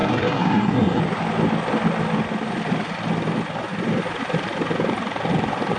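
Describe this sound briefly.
Bell 412HP helicopter running with its rotor turning: its twin turboshaft engines give a steady whine over the rhythmic chop of the four-blade main rotor.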